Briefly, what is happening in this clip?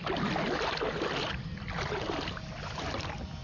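Water splashing and sloshing in irregular surges, starting suddenly, with no motor whine.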